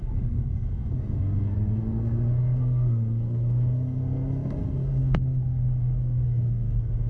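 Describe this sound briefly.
Hyundai i20's engine heard from inside the cabin while driving, its pitch rising and falling as the driver accelerates and eases off.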